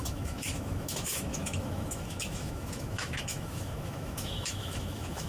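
People eating pork ribs by hand: irregular wet chewing and lip-smacking clicks, with scattered soft taps of fingers and food on the plates.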